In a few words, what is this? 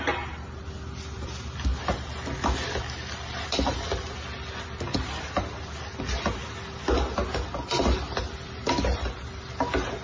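spatula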